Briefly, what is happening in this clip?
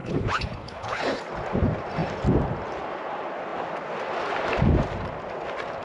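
Sagebrush branches and clothing rustling as they are handled, with a few short low thumps.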